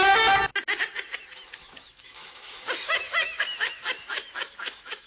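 A loud, harsh sound lasting about half a second near the start, then a person laughing in quick, high-pitched bursts.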